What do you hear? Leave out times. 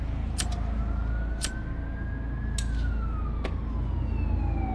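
A siren wailing.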